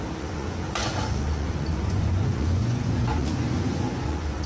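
A sharp metallic clank about a second in as a Royal Enfield Bullet's aluminium crankcase half is set down on a steel-bar stand, followed by a low rumble and a few light knocks as it is handled.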